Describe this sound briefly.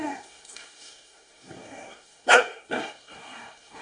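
Young dogs barking during rough play, in a string of short outbursts.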